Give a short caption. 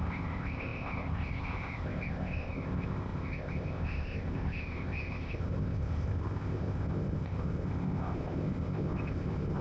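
Wind and road noise from a vehicle driving along a highway.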